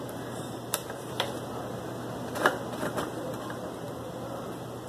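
Permanent marker tracing around a bottle neck on a plastic PET jug: faint, with a few light clicks and taps of the plastic, the loudest about two and a half seconds in.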